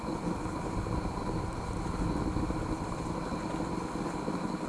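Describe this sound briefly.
Wind rumbling on a moving GoPro's microphone, under a faint steady hum.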